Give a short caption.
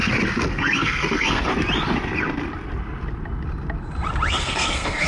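Electric RC truck running on a 3S battery, its motor whining in quick rising and falling sweeps as the throttle is worked.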